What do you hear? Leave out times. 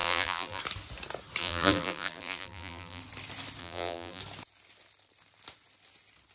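Packaging being torn open and crumpled during an unboxing.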